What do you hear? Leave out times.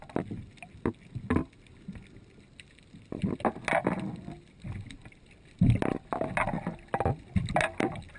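Muffled underwater sound heard through a submerged camera: a low steady rush.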